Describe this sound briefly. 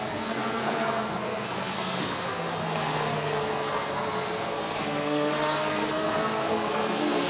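Several 125cc two-stroke Rotax Junior Max kart engines buzzing as a group of racing karts goes through the corners, their overlapping notes sliding down and rising again with the throttle.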